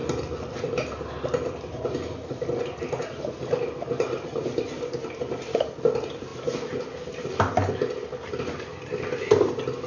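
A spoon scraping and clinking against a metal kitchen vessel in many small irregular strokes while ground masala paste is scooped out, over a faint steady hum.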